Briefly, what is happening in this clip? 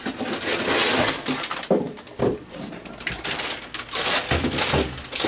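Cardboard box and foil wrapping of a new laser-printer drum unit rustling and crinkling as it is unpacked.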